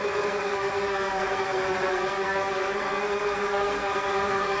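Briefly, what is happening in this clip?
Whine of a camera drone's electric motors and propellers heard from on board, steady but drifting up and down in pitch several times as the motor speed changes.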